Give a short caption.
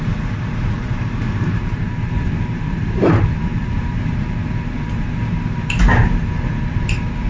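Scattered clinks and knocks of kitchenware at a stove, about five in all.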